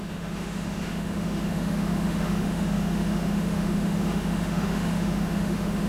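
A steady low hum with a faint hiss over it, unchanging throughout: background room tone.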